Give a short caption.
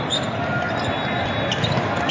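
Busy indoor volleyball hall: many voices chattering and calling, with volleyballs being struck and bouncing on the hard court and sneakers squeaking on the floor, all echoing in the large hall.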